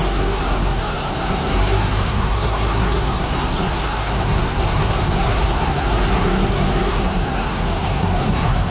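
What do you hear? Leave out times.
Massey Ferguson 260 Turbo tractor's diesel engine running steadily under load while pulling a loaded trailer through sand.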